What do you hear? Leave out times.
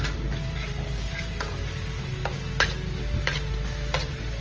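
Long metal spatula scraping and clinking against a steel wok as a spiced mixture is stir-fried.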